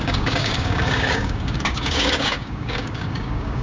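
A metal wheel clamp being fitted onto a parked car's front wheel: clanking and scraping of metal, loudest in two stretches around the middle, over a steady low street rumble.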